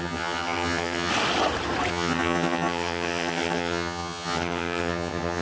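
Busy beach ambience: small waves washing on the shore and wind buffeting the microphone, with the voices of bathers mixed in.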